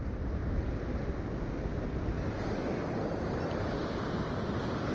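Ocean surf breaking and washing up a sandy beach, a steady loud wash of water noise, with wind rumbling on the microphone.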